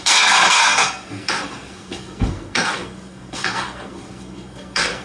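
A utensil scraping and knocking in a frying pan: one longer scrape about half a second in, then a handful of separate sharp clicks and taps spaced roughly a second apart.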